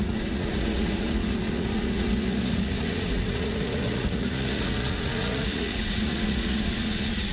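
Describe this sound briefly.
Sunbeam Tiger race car's Ford V8 heard from on board at racing speed, its pitch climbing and falling again and again through gear changes and lifts for the corners.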